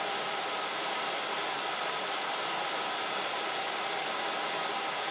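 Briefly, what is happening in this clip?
Steady, even fan-like hiss with a few faint constant tones, unchanging throughout; no clinks or scrapes stand out above it.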